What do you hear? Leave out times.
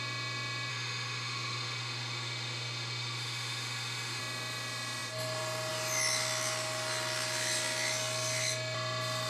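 Table saw running steadily with its motor hum, the blade cutting wood held upright in a tenon jig in three bursts of louder cutting noise.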